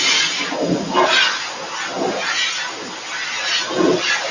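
High-velocity dog grooming dryer blowing air through its hose nozzle onto a wet dog's coat. The rushing air swells and fades as the nozzle is moved over the body.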